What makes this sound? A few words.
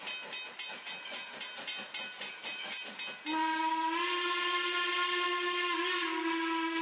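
steam locomotive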